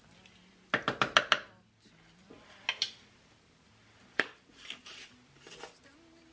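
Kitchen utensils and containers knocking and clicking as they are handled during cooking: a quick run of about five sharp knocks about half a second in, then a few single light clicks and taps.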